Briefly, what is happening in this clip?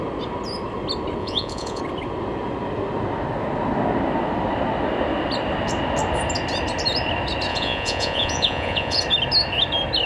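Male Eurasian blackcap singing.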